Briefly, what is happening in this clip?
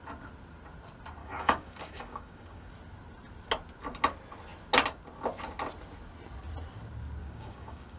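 Hand pop rivet gun setting rivets through a steel bracket into sheet metal: a string of clicks and metal clacks as the handles are squeezed.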